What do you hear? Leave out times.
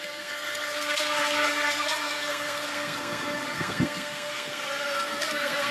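Rage RC AquaDart electric RC speedboat running across the water.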